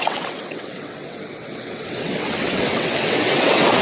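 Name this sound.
ocean surf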